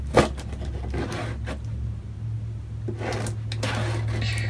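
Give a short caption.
Fingernails picking, scraping and tearing at the tape and flap of a cardboard mailer box.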